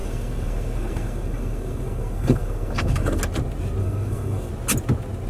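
Snow-plow truck's engine running steadily at low speed, heard from inside the cab as the plow pushes snow forward. A few sharp clicks and knocks come about two and a half seconds in and again near the end.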